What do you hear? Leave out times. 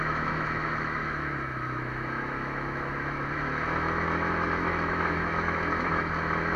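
Kymco MXU 300 ATV engine running steadily. Its engine speed sags and picks back up a few times.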